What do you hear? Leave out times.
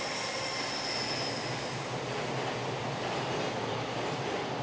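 Freight train of container wagons passing through a station at speed.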